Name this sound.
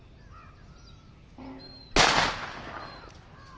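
revolver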